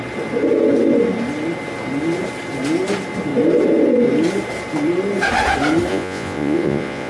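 Domestic pigeon cooing: a run of short rising-and-falling coos, about one and a half a second, with louder, fuller calls about half a second in and around three and a half seconds in.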